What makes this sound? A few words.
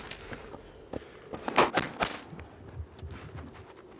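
footsteps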